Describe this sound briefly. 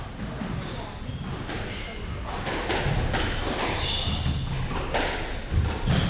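Squash rally: repeated sharp impacts of the ball off rackets and the court walls, irregularly spaced, in a large echoing hall.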